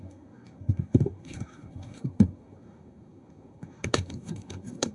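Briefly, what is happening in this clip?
Back cover of a Samsung Galaxy Tab 4 being pried off its frame with a plastic pick and a metal spudger: irregular sharp clicks and scrapes as the tools work along the edge and the cover's clips come free.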